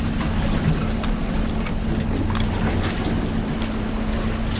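Boat's outboard motor running at a steady low hum at trolling speed, with wind and water noise around it and a few sharp ticks scattered through.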